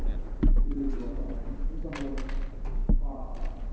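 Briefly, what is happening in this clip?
Voices talking, with a handful of sharp thuds spaced through it: the impacts of medicine balls thrown overhead, hitting the floor or landing.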